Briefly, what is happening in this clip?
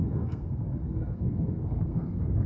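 Steady low rumble of a Boeing 777's engines and airflow heard inside the passenger cabin on approach with flaps extended.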